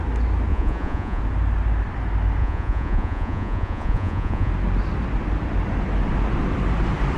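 Steady city street ambience: a continuous low rumble of traffic under a general wash of street noise, with a few faint high chirps.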